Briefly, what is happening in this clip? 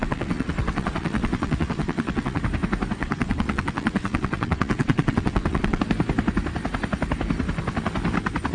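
Helicopter in flight: a steady, rapid chop of rotor blades, heaviest in the low end, holding an even loudness.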